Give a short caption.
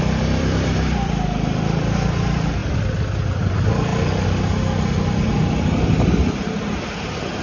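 Small motorcycle engine running at low speed.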